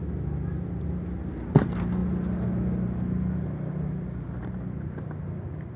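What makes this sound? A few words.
cat eating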